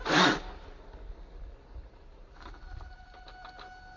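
HPI Baja 5B Flux 1/5-scale RC buggy with a Castle 2028 brushless motor driving off at low speed. A brief loud rushing burst comes about half a second in, then the motor's high electric whine holds steady with a few light ticks.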